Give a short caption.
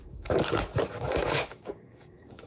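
Rigid plastic card toploaders clicking and clacking against each other as a stack of trading cards is flipped through by hand.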